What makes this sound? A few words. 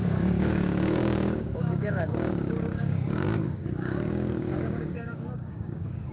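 dirt bike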